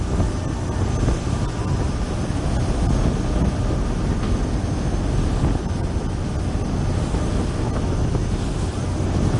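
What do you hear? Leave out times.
Tow boat's engine running steadily under heavy wind noise on the phone's microphone.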